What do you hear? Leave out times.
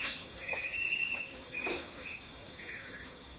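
Steady high-pitched insect chorus.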